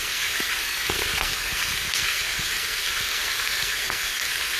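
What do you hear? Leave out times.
Steady rush of a small forest stream running over rocks.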